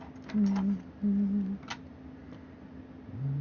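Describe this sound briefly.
A man humming a few low notes in short phrases while small metal watch parts and tools click lightly against the chronograph movement, about four sharp ticks, over a steady low electrical hum.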